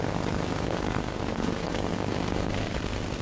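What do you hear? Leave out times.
Steady hiss and hum with scattered clicks and crackles, the surface noise of an old newsreel film soundtrack.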